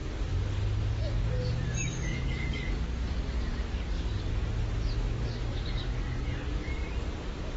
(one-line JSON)
{"title": "Jelena-Santic-Friedenspark, Marzahn, Berlin - wind in reed, cuckoo calling", "date": "2015-05-23 18:55:00", "description": "on a wooden bridge over the river Wuhle, wind in reed, call of a cuckoo\n(SD702, DPA4060)", "latitude": "52.53", "longitude": "13.59", "altitude": "41", "timezone": "Europe/Berlin"}